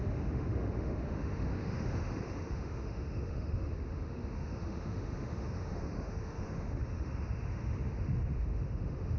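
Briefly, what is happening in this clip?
Ocean surf breaking and washing up a sandy beach, a steady rushing noise, with wind buffeting the microphone in a low, uneven rumble.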